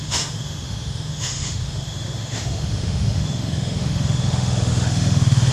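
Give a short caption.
Outdoor ambience.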